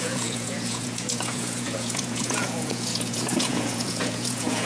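Tortoise biting and chewing shredded food: faint, irregular clicks and snaps spaced unevenly over the few seconds, over a low steady hum.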